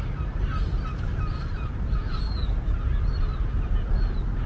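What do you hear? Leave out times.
Waterbirds calling on a lake: many short chirping and honking calls, over a steady low rumble.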